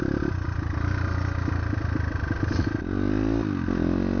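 Dirt bike engine running at low revs with a choppy, uneven note, then revving up about three seconds in, its pitch rising, dipping briefly and rising again.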